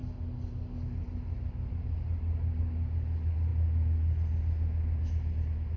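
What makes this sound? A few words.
straight razor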